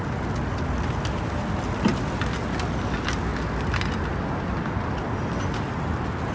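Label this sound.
bicycle bell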